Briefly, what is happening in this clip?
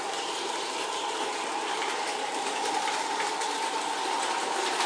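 Gilbert American Flyer 499 New Haven S-gauge model electric locomotive running with its train of cars on sectional track.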